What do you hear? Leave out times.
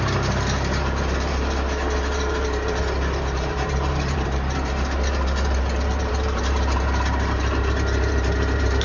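Yanmar CT-65 crawler tractor's diesel engine running steadily, heard in and around the cab.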